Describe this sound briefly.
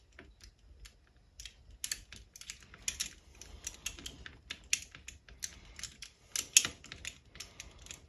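Hex key turning a screw into the QD sling socket of a polymer rifle stock: irregular light metal clicks and small scrapes.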